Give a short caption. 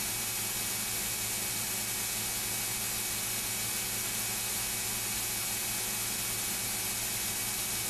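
Steady, unchanging noise with a low hum and a few faint steady tones, loud and without any break or change.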